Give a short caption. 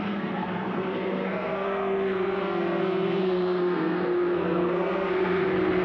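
A pack of Formula Ford 1600 racing cars running hard, several Ford Kent 1.6-litre four-cylinder engines at high revs overlapping.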